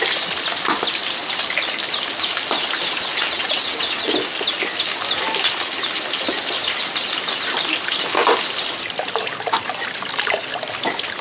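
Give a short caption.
Water trickling and running, with scattered small clicks and splashes.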